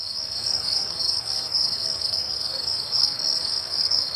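Insect chorus: a steady, high, finely pulsing trill, with a faint low rumble of background noise beneath.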